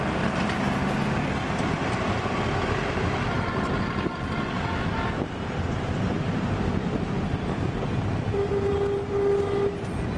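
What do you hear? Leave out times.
City street traffic heard from inside a moving taxi: a steady low engine and road rumble.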